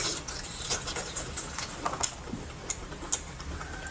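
A person chewing seafood: irregular sharp clicks and short crunches of eating, a few strokes a second.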